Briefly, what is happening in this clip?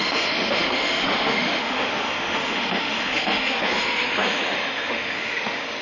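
Nagasaki Electric Tramway 5000-series low-floor articulated tram passing close by, its wheels knocking in an irregular series of clunks over rail joints and points. The running noise fades as the tram pulls away.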